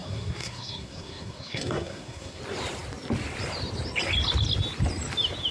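Small birds chirping in the background, clearest in the last two seconds, over faint low rustling and a few light knocks.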